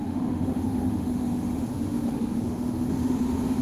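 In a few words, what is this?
kart engine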